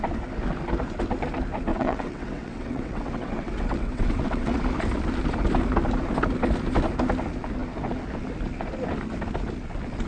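Mountain bike rolling down a dirt singletrack: steady tyre noise on dirt with frequent clatter and knocks from the frame, chain and components over bumps.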